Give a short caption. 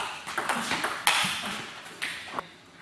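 Table tennis rally.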